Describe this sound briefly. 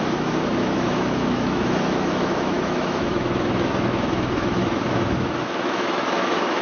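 Small gasoline engine of a bandsaw sawmill running steadily, not cutting.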